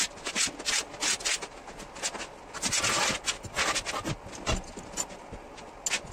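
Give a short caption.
Handling noise from reupholstery work: rustling and scraping of leather and fabric upholstery being handled.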